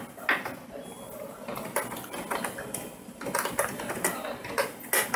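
Computer keyboard keys clicking in irregular runs of typing, with the sharpest keystrokes about half a second in and near the end.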